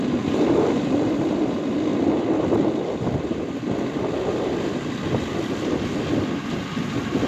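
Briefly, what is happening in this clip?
Tractor engine running under load while its side-mounted rotary mower cuts grass, growing louder as it comes close, with wind buffeting the microphone at times.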